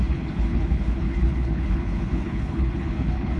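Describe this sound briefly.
Cabin noise inside a Boeing 737-800 rolling on the ground after landing: a steady low rumble from the wheels and CFM56-7B engines, gradually getting quieter as the aircraft slows.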